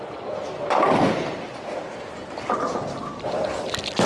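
Bowling alley background noise during a bowler's approach: a steady low clatter of the alley, with one sudden louder crash about a second in that dies away over about half a second.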